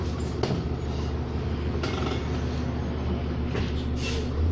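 Inside the cabin of a 2007 New Flyer D40LFR diesel city bus: a steady low drone from the running bus, with a few light knocks and rattles. The low engine note shifts near the end.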